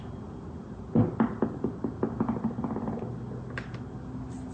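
Light tapping and clicking: a sharp tap about a second in, followed by a quick run of fainter clicks that die away over about two seconds.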